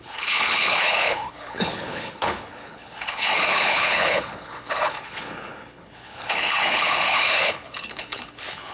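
Stanley No. 8 jointer plane taking three long strokes along the edge of a figured wood board, each a rasping shave of about a second, with light knocks of the plane between strokes. The plane is cutting against the grain, which on figured wood risks tearout.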